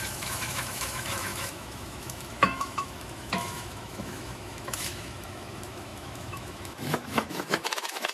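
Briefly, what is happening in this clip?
Eggs sizzling and being stirred as they scramble in a cast-iron skillet, a steady frying hiss.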